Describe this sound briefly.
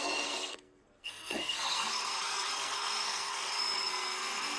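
Cordless drill spinning a foam polishing pad, buffing rubbing compound into the paint of a motorcycle fuel tank.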